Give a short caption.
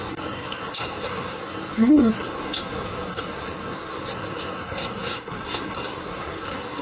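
Close-miked wet sucking on a peeled lemon slice: scattered sharp smacks and squishes from lips and mouth, with three short hums along the way.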